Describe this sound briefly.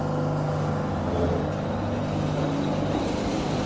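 A vintage Lisbon Remodelado tram running on its street rails.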